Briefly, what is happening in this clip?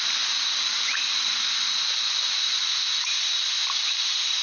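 Steady, high-pitched insect drone in summer heat, a single unbroken whine over a hiss, with a few brief faint clicks scattered through it.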